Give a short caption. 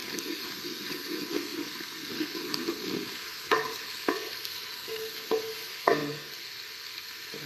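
Sliced onions and garlic sizzling in hot oil in a metal pot, stirred with a spoon that now and then scrapes and knocks against the pot.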